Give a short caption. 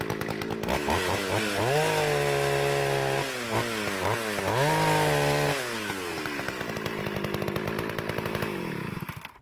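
Partner R21T two-stroke chainsaw coming off a cut, its revs falling straight to idle.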